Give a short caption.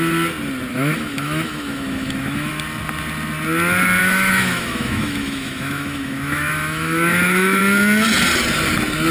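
Snowmobile engine revving up and down over and over as the sled works through deep powder.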